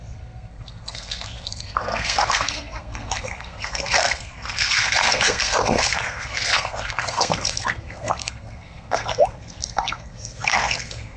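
Shallow muddy water splashing and sloshing in irregular bursts, stirred by hands and feet wading and grabbing in it.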